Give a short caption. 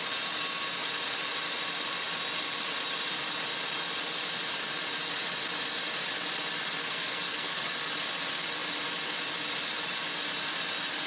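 Mining drill rig's boom-mounted drill boring into the rock-salt face: a loud, steady machine noise that never lets up.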